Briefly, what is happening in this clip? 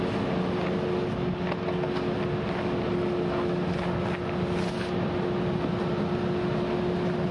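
A steady machine hum with a constant low tone.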